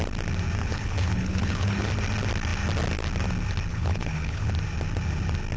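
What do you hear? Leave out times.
Car engine running at a steady cruise with a low drone, its pitch wavering slightly, under constant wind rush on the microphone from an open cockpit.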